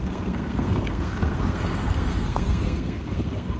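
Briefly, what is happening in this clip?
Standing water draining fast down a storm drain through a whirlpool, a steady rushing, swirling water sound as debris is drawn in.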